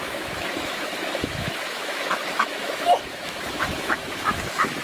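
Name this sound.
duck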